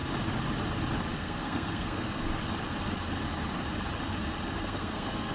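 Electric food processor running steadily, its blade grinding a pressed tofu and carrot mixture into a coarse, mince-like paste.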